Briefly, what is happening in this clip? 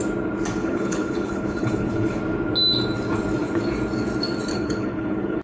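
Wire whisk stirring thick chocolate glaze in a stainless steel saucepan on an induction hob.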